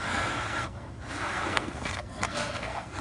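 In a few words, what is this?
blowing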